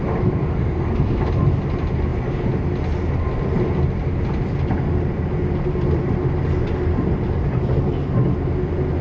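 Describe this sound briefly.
Irish Rail passenger train running fast, heard from on board: a steady rumble of wheels on track, with a few sharp clicks.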